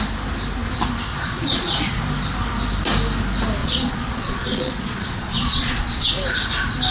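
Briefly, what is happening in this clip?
Small birds chirping over and over in the background.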